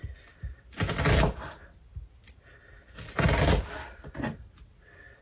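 Kitchen knife slicing thin rings from a red onion on a cutting board: two cutting strokes, about a second in and again about three and a half seconds in, with a lighter cut just after.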